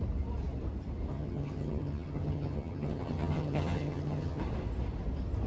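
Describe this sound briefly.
Seoul Subway Line 1 train running.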